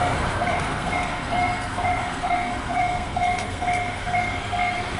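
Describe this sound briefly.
Japanese railway level-crossing warning bell ringing in steady, even, rapid strokes.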